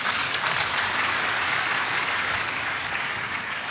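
Congregation applauding, faint and steady, dying away toward the end.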